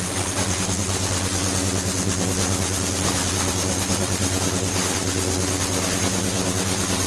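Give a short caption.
Ultrasonic bath running with bottles of slurry immersed in it: a steady hum made of evenly spaced low tones.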